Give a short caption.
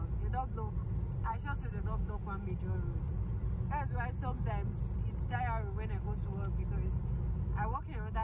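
Car cabin noise at motorway speed.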